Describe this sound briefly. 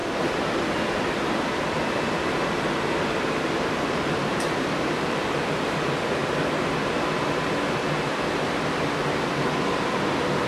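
Steady loud rushing noise of a rail car's air-conditioning and ventilation system, with a faint steady whine above it.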